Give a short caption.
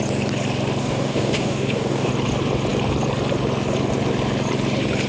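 An engine runs at a steady low hum over the sound of water running and trickling.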